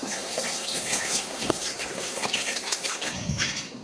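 Kitchen tap turned on and running into a stainless steel sink, water splashing over hands being washed under it, then shut off near the end.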